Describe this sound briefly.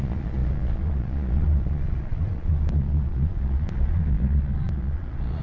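A car driving along a road: steady low road and engine rumble.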